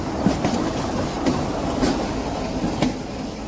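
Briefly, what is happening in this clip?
Class 33 'Crompton' diesel locomotive 33103 passing close at low speed, its Sulzer eight-cylinder engine running and its wheels clicking over the rail joints.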